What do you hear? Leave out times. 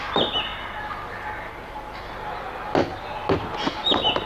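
A football bouncing and being kicked on paving, making a series of sharp thuds at uneven intervals. Several of the thuds carry a brief high ring.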